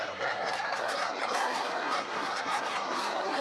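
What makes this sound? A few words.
jet engine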